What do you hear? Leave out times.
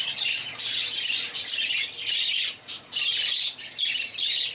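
Budgerigars chattering without a break, many short, high chirps and calls overlapping.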